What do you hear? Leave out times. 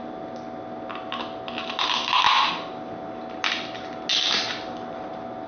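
Dungeness crab shell being cracked and snapped apart by hand: a few crisp cracks.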